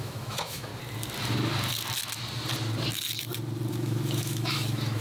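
Kitchen knife slicing fresh coriander held in the hand, a series of crisp, irregular cuts through the leaves and stems. A steady low hum runs underneath from about one and a half seconds in.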